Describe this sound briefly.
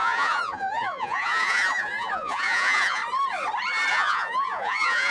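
A crowd of train passengers shouting and screaming together, many high voices overlapping without a break.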